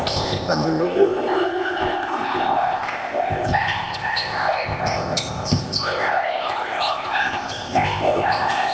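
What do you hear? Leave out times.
Basketball dribbled on a hardwood gym floor, with voices echoing through the large gym.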